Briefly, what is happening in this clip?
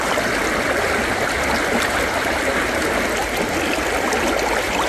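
Shallow rocky stream running steadily, a continuous babble of water over stones.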